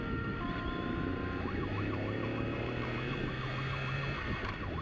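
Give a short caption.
Emergency-vehicle siren alternating between a high and a low note, switching for stretches to a fast pulsing warble, over an engine revving up through the gears and steady road noise.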